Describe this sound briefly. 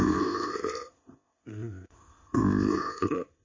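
A man burping.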